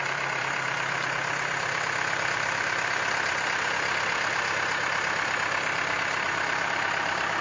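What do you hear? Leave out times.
McCormick CX95 tractor's diesel engine idling steadily.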